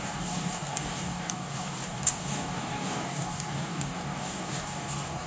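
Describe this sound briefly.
Knitting needles clicking faintly and irregularly as stitches are worked, over a steady low hum.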